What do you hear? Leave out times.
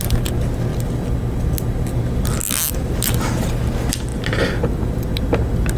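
Nylon zip ties being threaded and pulled through their heads around linear bearings on acrylic plates: irregular plastic clicks and short ratcheting rattles, over a low steady hum.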